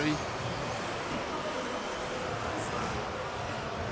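Steady wash of noise from several electric 2WD RC buggies racing on an indoor carpet track, motors and tyres running together and echoing in a large hall.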